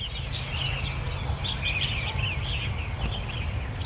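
Small birds chirping over and over, many short quick calls, over a low steady rumble of outdoor background noise.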